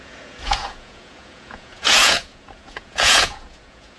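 Cordless drill with a 7/32-inch bit run in short bursts, boring holes through a kydex holster shell for the belt-clip screws: a faint burst about half a second in, then two louder ones about a second apart.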